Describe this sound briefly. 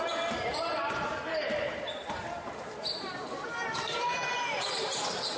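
Basketball game sounds echoing in a large gymnasium: a ball dribbled on the hardwood floor, with players, coaches and spectators calling out.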